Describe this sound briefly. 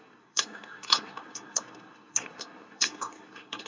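Close-up chewing of sugar-free peach gummy rings.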